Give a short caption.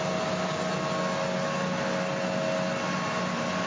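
Steady drone of flight-line machinery around a parked jet aircraft: a low hum with a few steady higher whines over a constant rushing noise.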